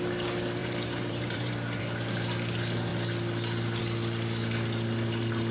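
A steady low hum over an even sizzling hiss, with no breaks: food frying in a hot cast-iron Dutch oven.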